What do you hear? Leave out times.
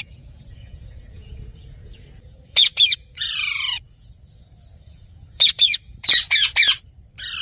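Indian ringneck parakeets squawking in short bouts of rapid repeated calls, many sliding steeply down in pitch.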